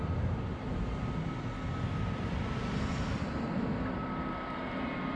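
Steady machine noise, heavy in the low end with a faint steady whine above it, starting abruptly just after the beginning.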